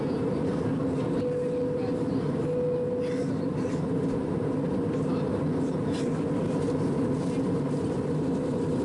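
Cabin noise inside an Airbus A320 in flight: the steady rumble of the engines and rushing air. A higher tone stands out above the rumble for a couple of seconds about one and a half seconds in.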